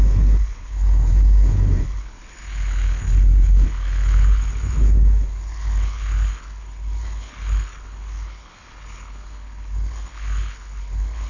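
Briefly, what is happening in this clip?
Silicone facial cleansing brush rubbed over a furry microphone windscreen, giving deep, muffled rumbling strokes.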